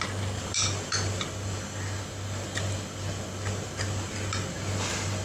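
A kitchen knife clicking against a ceramic plate while seeds are picked out of a halved orange: about seven short, sharp clicks at uneven intervals, the loudest about half a second in. A faint steady low hum runs underneath.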